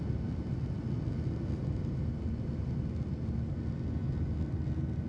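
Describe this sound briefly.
Airbus A310 cabin in the climb after takeoff: the twin turbofan engines and airflow make a loud, steady roar with a few steady hum tones in it.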